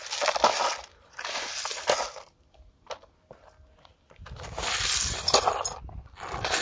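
Crushed wall clocks' broken plastic cases and cracked covers crunching and clinking as they are handled, in four crackling bursts of about a second each.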